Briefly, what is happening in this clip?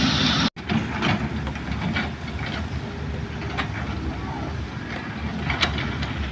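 Crawler excavators' diesel engines running while digging earth, with scattered knocks of the bucket and stones.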